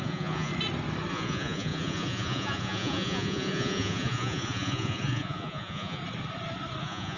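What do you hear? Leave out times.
Motorcycles and cars running past at low speed, a continuous mix of small engines, with people's voices mixed in.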